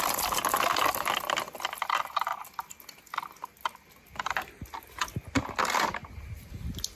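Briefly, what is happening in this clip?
Water splashing and dripping in a plastic tub as small die-cast toy cars are dipped in by hand and lifted out.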